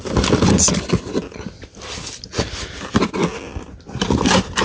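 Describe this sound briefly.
Cardboard box being opened by hand: the tab and flaps pulled and folded back, with irregular rustling and scraping of cardboard and a few sharp knocks.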